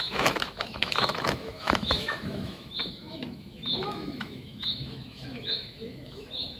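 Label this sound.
bird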